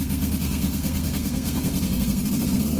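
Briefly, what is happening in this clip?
Turbocharged Honda CB750 SOHC inline-four engine running at idle. Its revs rise and fall a few times.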